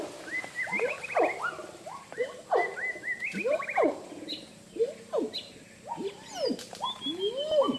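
A chorus of wild animal calls in tropical forest: many overlapping calls, each rising and falling or sliding down in pitch. A long steady high whistle joins them about six and a half seconds in.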